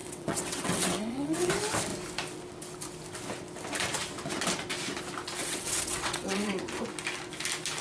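Gift bag and its wrapping rustling and crinkling in short, irregular crackles as items are taken out of it by hand.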